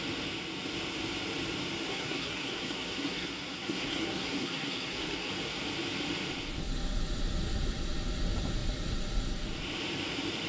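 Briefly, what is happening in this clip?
Airbrush spraying paint onto small model-kit parts.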